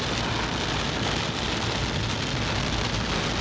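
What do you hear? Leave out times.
Torrential rain hitting a moving car's roof and windscreen, a steady dense hiss over the low rumble of the car driving, heard from inside the cabin.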